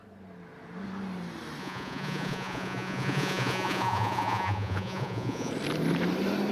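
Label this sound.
rally car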